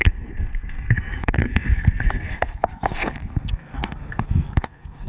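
Water splashing and sloshing around a handheld camera at the sea's surface, with many irregular sharp knocks and rubs of the hand on the camera as the swimmer moves.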